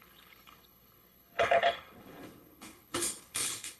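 Kitchen containers and utensils handled on a countertop: a sharp clank about one and a half seconds in, a few lighter knocks, then a brief rushing noise near the end.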